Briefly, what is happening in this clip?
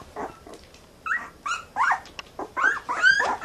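Newborn Brittany puppies squeaking and whimpering: many short, high squeaks in quick runs.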